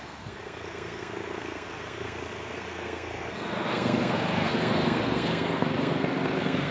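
Helicopter flying overhead, its rotor and engine noise swelling about three seconds in and then holding steady.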